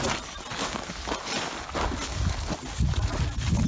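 Footsteps through dry grass and brush, with irregular rustling and snapping of stems. A low rumble on the microphone grows stronger in the second half.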